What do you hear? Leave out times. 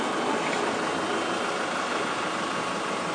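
Steady engine and road noise inside a bus.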